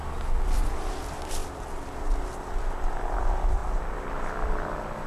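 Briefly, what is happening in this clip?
Steady low rumble of highway traffic, with a couple of soft rustles in the grass as someone stands and walks off.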